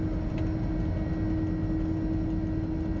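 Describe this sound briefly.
Diesel bank locomotive running steadily, a steady engine hum with a strong fixed drone.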